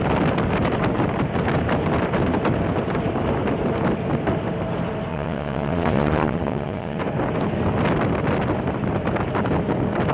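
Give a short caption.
Motorcycle engine of a Philippine tricycle running at road speed with road noise, heard from the sidecar, with heavy wind buffeting the microphone.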